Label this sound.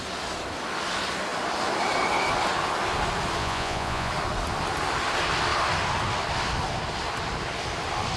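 turboprop aircraft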